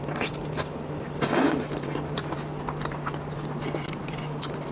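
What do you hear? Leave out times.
Langoustine shells cracking and being peeled by hand, with chewing and biting of the langoustine meat: many scattered sharp clicks and snaps, a few louder ones, over a steady low hum.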